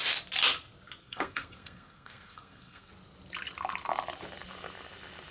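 Aluminium can of 7 Up lemon-lime soda being opened, the pull tab giving a sharp crack and hiss in two quick bursts near the start. From a little past halfway the soda pours into a glass and fizzes.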